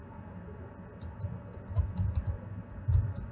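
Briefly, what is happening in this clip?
Computer keyboard and mouse clicks in irregular little clusters, with a few heavier taps among them.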